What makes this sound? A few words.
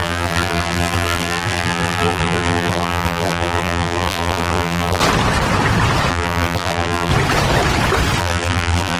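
stream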